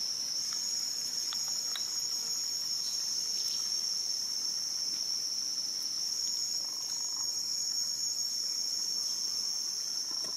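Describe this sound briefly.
Steady high-pitched insect chorus that grows gradually louder, with a few faint scattered clicks.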